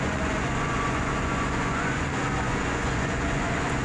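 Heavy diesel engines of a crawler asphalt finisher and a self-loader truck running steadily during loading, a low, even engine hum.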